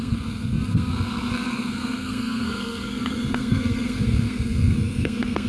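Custom carbon-fibre quadcopter's motors and propellers humming steadily as it descends to land, with wind buffeting the microphone. A few sharp clicks sound, most of them near the end.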